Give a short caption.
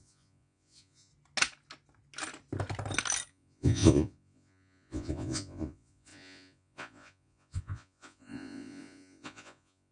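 Irregular clinks and knocks of small metal parts from a wing mirror's fold mechanism (a metal shaft, washers and a nut) being handled and set down on a desk, mixed with clicks of the plastic mechanism housing.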